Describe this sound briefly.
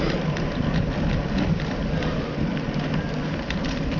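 Bicycle riding along a paved trail: a steady low noise of tyres and wind, with scattered short clicks and rattles from the bike over bumps.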